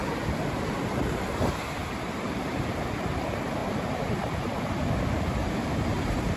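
Wind blowing across the microphone over the steady wash of breaking surf.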